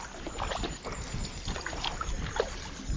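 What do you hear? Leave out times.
Kayak paddle strokes.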